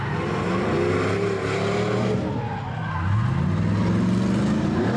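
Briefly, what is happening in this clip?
Car engine revving up and down again and again.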